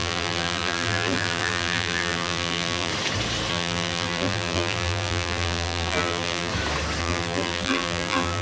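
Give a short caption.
A puri deep-frying in hot oil in a steel kadai.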